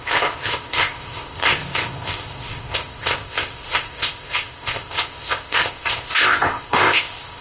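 A deck of tarot cards being shuffled by hand: a quick run of soft card clicks, with a few louder card strokes near the end as a card flies out of the deck.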